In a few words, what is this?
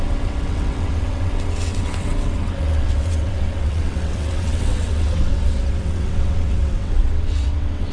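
excavator engine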